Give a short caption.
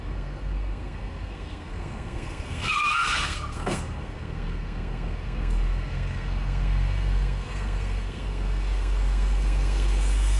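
Low-speed electric sightseeing car under a hard-braking test.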